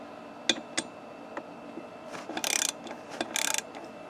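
3/8-inch-drive click-type torque wrench working a wheel-rim bolt: a few separate sharp clicks, then two short runs of rapid ratchet clicking as the handle swings back, and more clicks near the end.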